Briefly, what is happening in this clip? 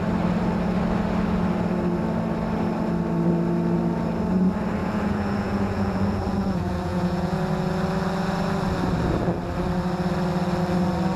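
Blade 350 QX2 quadcopter's four electric motors and propellers whirring steadily, heard from the camera on board, the pitch rising and falling a little as the motor speeds change.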